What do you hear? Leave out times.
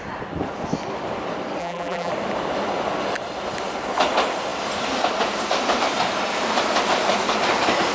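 Tobu 8000 series electric train running past on the station tracks: wheels clacking over rail joints under a steady rumble.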